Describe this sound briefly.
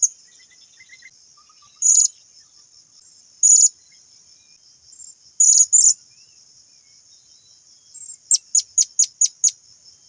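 Small birds calling: sharp, high-pitched chirps, some single and some in quick runs of five or six, over a steady high insect drone.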